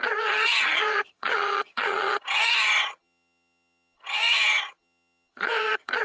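An animal calling repeatedly: about ten short, wavering, meow-like cries, each half a second to a second long, with abrupt silent gaps between them.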